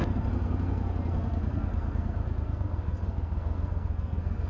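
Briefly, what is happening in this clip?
A jon boat's small gas-engine motor running under way.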